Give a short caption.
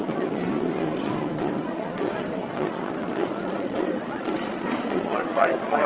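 Demolition derby cars' engines running and revving, with a few sharp bangs of cars crashing into each other, over the voices of a grandstand crowd.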